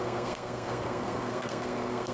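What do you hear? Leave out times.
Scattered light clicks and taps, about a dozen, as a rifle fitted with a nylon VLTOR tactical bipod and rail accessories is handled and turned in the hands.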